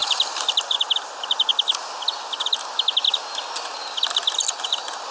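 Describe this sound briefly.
Small songbirds twittering: short, quick, high-pitched trills repeated in bursts with brief gaps, some louder than others.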